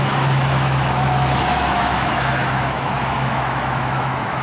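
Street traffic noise with a steady low engine hum, swelling as a vehicle passes about half a second in.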